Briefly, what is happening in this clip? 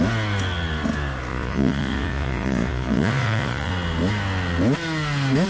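KTM SX 125 two-stroke single-cylinder engine idling.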